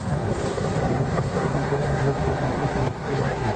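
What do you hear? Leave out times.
Norfolk Southern manifest freight train's hopper cars and boxcars rolling past at close range: a steady, loud rumble of steel wheels on rail, with sharp clicks as wheels cross rail joints.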